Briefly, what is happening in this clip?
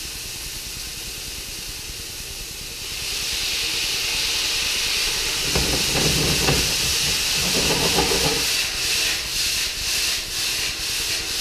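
Stir-fry sizzling in a hot pan.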